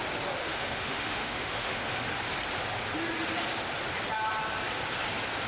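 Water splashing from water polo players swimming and fighting for the ball, with a couple of brief shouts, and a short, shrill referee's whistle blast near the end.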